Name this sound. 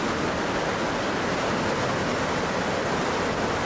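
ambient noise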